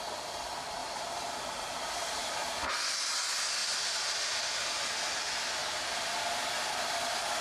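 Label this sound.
steam locomotive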